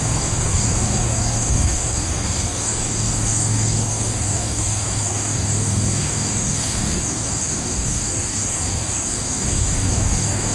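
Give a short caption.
Field insects.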